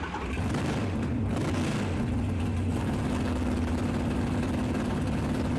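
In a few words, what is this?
car engine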